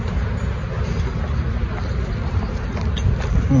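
Steady outdoor background noise, a low rumble with an even hiss, with a few faint clicks.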